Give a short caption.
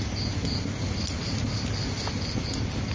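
A cricket chirps in long runs of rapid high pulses, broken by short pauses several times. Under it come the faint scattered crackles and pops of a burning wood fire.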